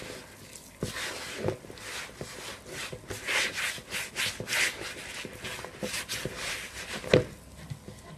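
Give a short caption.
A hand mixing and kneading soft yeast dough in a plastic bowl: irregular squishing, pressing and scraping, with occasional sharper knocks.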